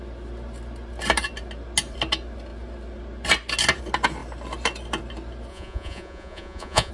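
Light metallic clinks and taps from a small steel bracket and its spring-loaded bumper bolt being handled and fitted against an outboard motor's lower cowling. The clicks come irregularly, loudest about three and a half and six and a half seconds in, over a steady low hum.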